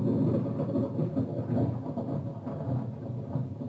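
Low, rough thunder-like storm rumble coming from a television's speakers, slowly getting quieter.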